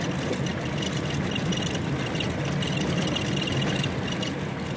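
Steady rumble of a vehicle driving along a rough dirt road, heard from inside the vehicle, with a faint high-pitched squeak that comes and goes.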